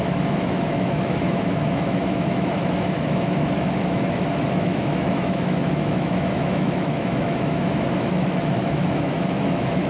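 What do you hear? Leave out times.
Kaeser CS 121 100 hp rotary screw air compressor with a rebuilt airend, running steadily with a constant whine over a dense mechanical hum.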